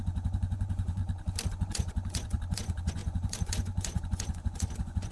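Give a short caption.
Motorcycle engine idling with a steady, fast low pulse.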